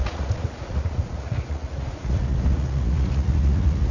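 Wind buffeting the camera microphone: an uneven low rumble that grows stronger about halfway through.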